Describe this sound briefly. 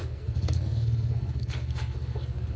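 A steady low engine rumble with a fast flutter in it, with a few faint clicks over it.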